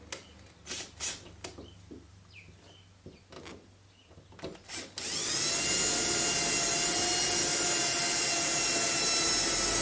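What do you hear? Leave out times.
Cordless drill running in long bursts in sheet metal, spinning up at each start.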